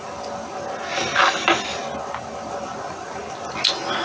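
A man puffing on a tobacco pipe: a short breathy draw ending in a sharp lip smack about one and a half seconds in, then a faint high tick near the end.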